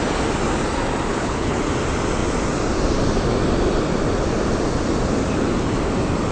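Wind rushing over the microphone with the sea washing below, a steady noisy rumble that rises in a few louder gusts around three to four seconds in.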